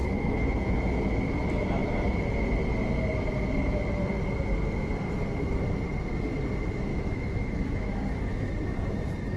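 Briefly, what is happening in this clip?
MTR metro train pulling into an underground platform behind platform screen doors and slowing. A steady rumble of wheels and running gear runs under a high whine that drifts slowly lower as the train brakes.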